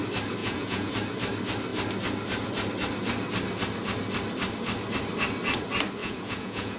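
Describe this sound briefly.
Say-Mak self-contained air power hammer running with its ram held up and not striking: a steady, fast rhythmic chuffing from its built-in compressor over a motor hum.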